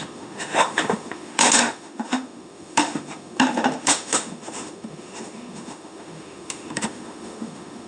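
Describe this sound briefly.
Hookah stand parts being fitted together by hand.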